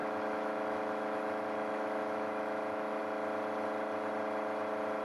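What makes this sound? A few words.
milling machine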